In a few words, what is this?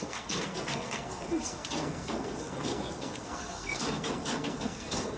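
whistle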